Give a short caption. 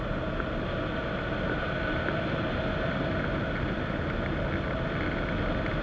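Steady rush of wind over the microphone of a camera mounted on a hang glider's wing in free flight, a constant low buffeting.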